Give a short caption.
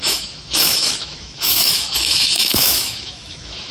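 Crunching and rustling of dry weeds and mulch while walking through the plants, in irregular bursts.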